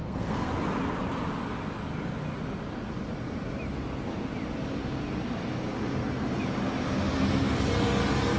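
Street traffic: a vehicle running and growing steadily louder as it approaches, with a low hum coming in near the end.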